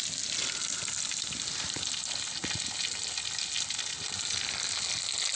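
Pieces of fish frying in hot oil in a pan over a campfire: a steady sizzle with small pops scattered through it.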